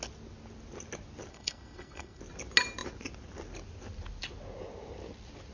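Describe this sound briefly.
Close-up eating sounds: chewing and mouth noises.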